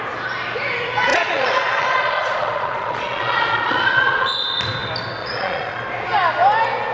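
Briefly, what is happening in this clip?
A basketball bouncing on a hardwood gym floor during play, with short squeaks from sneakers and indistinct shouting from players and onlookers echoing in the gym.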